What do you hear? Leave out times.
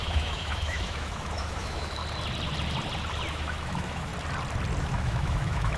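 River water flowing steadily.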